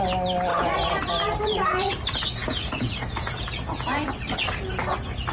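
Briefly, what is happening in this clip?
A flock of chickens, including a rooster, hens and chicks, clucking and calling busily while being fed.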